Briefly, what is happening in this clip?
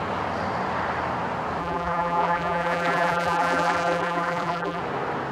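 Road traffic passing.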